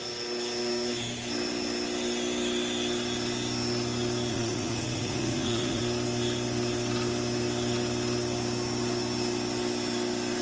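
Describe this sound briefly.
Astro envelope feeder's vacuum pump switching on and running with a steady hum and whine.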